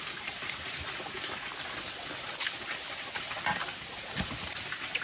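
Steady trickling background noise with a thin, steady high tone and a few light clicks and knocks from the meal, the sharpest about two-thirds of the way in.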